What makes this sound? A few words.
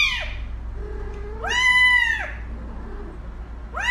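cat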